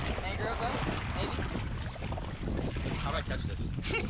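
Wind buffeting the microphone on an open boat at sea, a steady low rumble, with indistinct voices about a second in.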